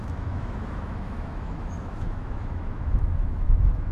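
City street ambience: a steady wash of traffic noise, with a low rumble on the handheld microphone that swells near the end.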